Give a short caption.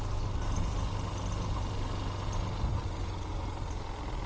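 Vitacci Bashan BSR Raven 250 motorcycle engine running steadily at low revs.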